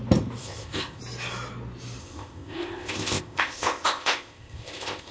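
Dishes and utensils clattering in a handful of quick knocks, over a steady low hum.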